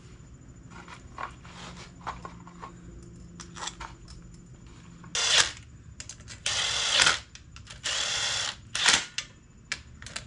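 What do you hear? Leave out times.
Cordless driver running in about ten short bursts, driving in the screws that hold a rebuilt carburetor rack in place.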